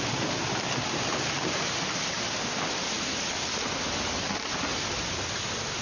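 Steady loud roar of a muddy flash-flood torrent, water and mud rushing down a hillside in a landslide.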